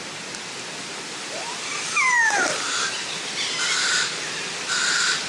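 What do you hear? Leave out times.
An owl calling.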